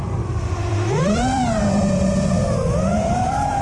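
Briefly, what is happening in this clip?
Brushless motors and propellers of a 5-inch FPV freestyle quadcopter whining, their pitch swooping up and down with the throttle.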